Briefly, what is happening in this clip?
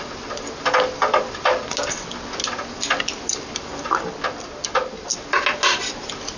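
Small metal clicks and scrapes from handling a Swiss Army knife and a steel split key ring.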